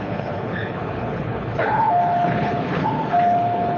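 MTR M-Train door-closing chime: a two-note descending chime, higher note then a longer lower note, sounding twice in a row over a steady hum of train and platform noise, warning that the doors are about to close.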